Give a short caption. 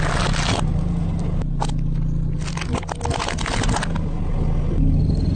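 Car tyre rolling slowly over objects and crushing them, with crackling and crunching over the low hum of the car's engine. There are three bouts of crunching.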